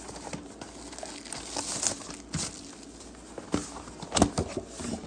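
Plastic wrapping on a box of trading-card packs crinkling and rustling as it is handled, with several sharp taps, the loudest a little after four seconds in.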